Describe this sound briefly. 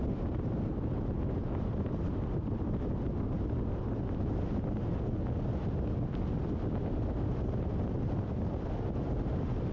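Steady wind and road rumble from a car driving at highway speed, with wind buffeting the microphone.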